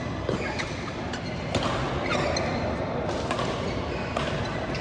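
Badminton rally: rackets striking the shuttlecock in sharp cracks roughly a second apart, four loud ones, over the steady background noise of a large sports hall.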